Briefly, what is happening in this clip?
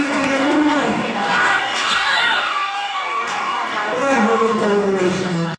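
Youth basketball game sounds: a ball bouncing on the concrete court amid players and spectators shouting.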